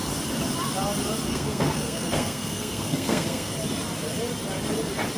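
Kids' amusement-park ride train running along its track: a steady low rumble with a few irregular sharp clacks from the wheels and cars.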